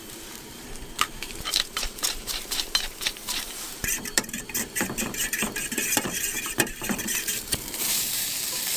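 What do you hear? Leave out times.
Sausage links sizzling in a cast iron skillet on a camp stove, with sharp clinks of eggs being cracked on a steel bowl.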